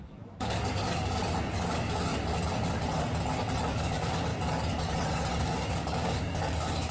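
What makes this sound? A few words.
drag car engine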